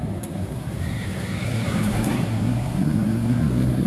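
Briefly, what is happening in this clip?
A column of motorcycles pulling away one after another on a wet road, engines revving up as each rider accelerates past.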